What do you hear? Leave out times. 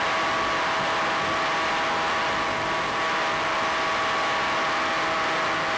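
Electric pusher motor and propeller of a Multiplex EasyStar foam model plane running in flight, with the rush of air over the airframe: a steady hiss with several constant whining tones. The level holds the same throughout.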